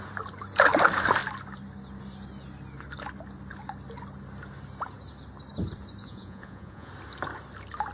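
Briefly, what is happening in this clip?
Scattered knocks and splashes as a hooked common carp is brought alongside a kayak and lifted out of the water by hand.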